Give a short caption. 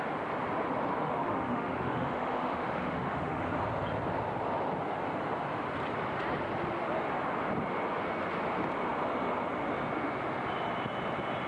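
Steady rushing noise of a car driving along, with a low engine hum beneath it, heard from inside the car.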